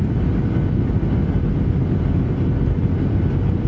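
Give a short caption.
Steady cabin noise inside a Boeing 737-800 airliner on final approach: a dense, even low rumble of airflow and its CFM56 turbofan engines, with a faint steady hum over it.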